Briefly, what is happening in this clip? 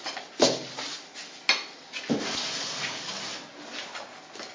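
Plastering trowel working wet cement render on a wall: rasping scrapes broken by about five sharp knocks of the tool.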